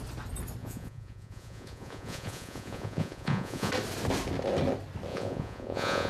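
Plastic shopping bag rustling and knocking as it is set down on a desk, then a person settling into a leather office chair.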